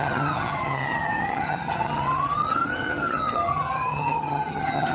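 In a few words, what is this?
siren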